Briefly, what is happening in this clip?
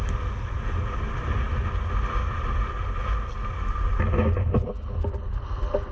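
Strong wind rumbling on the microphone over water washing against a sea kayak that is drifting downwind without paddling.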